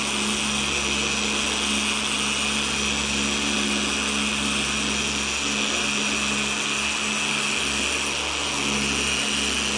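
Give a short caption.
Griot's Garage G9 dual-action polisher running steadily with a steady hum, its Eurofiber pad working polish over 2000-grit sanding marks in a truck's painted hood.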